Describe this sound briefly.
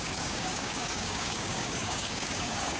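Steady rain falling on standing floodwater, with a few sharper drop hits now and then.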